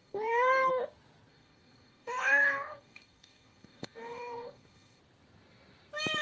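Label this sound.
cat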